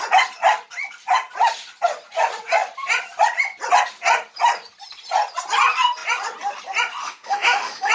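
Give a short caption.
Caged guard dogs barking rapidly and almost without let-up, with brief breaks, worked up by a hand held at the cage's wire-mesh gate.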